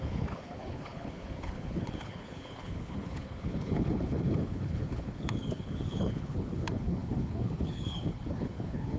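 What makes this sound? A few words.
wind noise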